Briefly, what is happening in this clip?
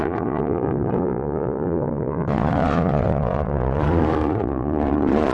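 Fighter jet engine noise from an F-16 in a banking pass, its high end dulling as it moves off.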